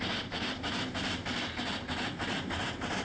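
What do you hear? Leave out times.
Coffee Pot steam motor coach working along the track.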